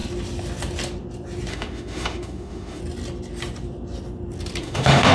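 Scissors snipping through paper in short, irregular cuts as a small shape is cut out, followed about four and a half seconds in by a much louder, brief rustle of the paper being handled.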